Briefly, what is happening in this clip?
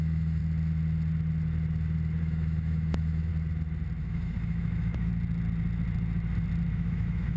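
Piper PA-28-161 Warrior III's four-cylinder Lycoming O-320 engine and propeller droning steadily, heard inside the cabin.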